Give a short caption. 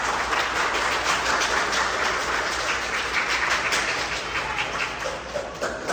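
Crowd of spectators clapping.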